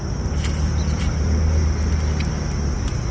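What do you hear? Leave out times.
Steady high-pitched drone of insects.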